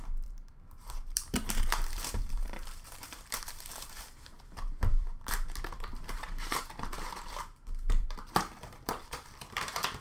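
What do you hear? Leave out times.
Hockey card packs being opened by hand: the wrappers crinkle and tear, with cards sliding and tapping as they are pulled out and handled, in uneven spurts.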